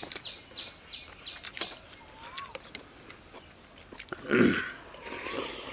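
A bird calling a quick series of short, high, falling notes, about three a second, which stops about two seconds in. Light clicks of metal spoons against a ceramic bowl come throughout, with one brief louder burst of noise about four and a half seconds in.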